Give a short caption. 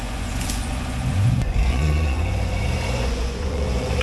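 Off-road 4x4 engine revving up and down several times, with a steadier running note in between. A Jeep Cherokee is stuck in deep mud and failing to climb out.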